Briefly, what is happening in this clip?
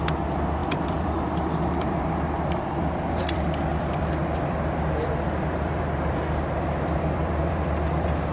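Steady low drone inside a Boeing 737-800's passenger cabin: engine and airflow noise, with a few faint clicks.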